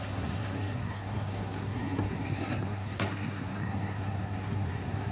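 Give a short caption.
A steady low mechanical hum, with a few light clicks and taps over it.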